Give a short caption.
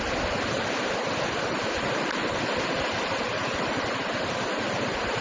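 Waterfall: water pouring steadily down a rock face, an even, unchanging noise with no rise or fall.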